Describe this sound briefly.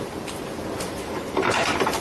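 Metal lift rod and plow hitch bracket clinking and scraping as a pin is worked by hand into line: scattered light knocks.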